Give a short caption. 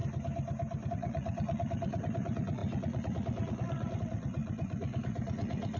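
Engine of a small motorized outrigger boat running steadily at an even speed, with a fast regular putter.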